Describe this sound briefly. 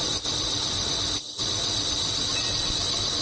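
Snack pellet extruder line running: a loud, steady high-pitched machine whine over a lower hum and constant mechanical noise.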